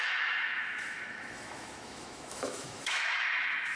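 Two wooden staffs clacking together twice, about three seconds apart, as a horizontal staff strike is met by a side block. Each clack is loud and rings on, fading over about a second, with a smaller knock just before the second.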